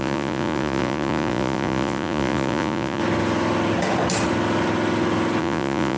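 A steady mechanical hum, like a motor running, holding one level throughout, with two quick clicks a little past three and a half seconds in.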